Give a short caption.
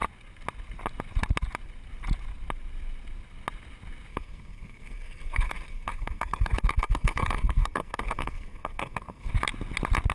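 2011 Specialized Stumpjumper mountain bike descending a rough, rocky dirt trail: a rapid, irregular clatter of rattles and knocks as it runs over bumps, over a faint rush of tyre noise. The clatter thickens and thins with the roughness of the ground.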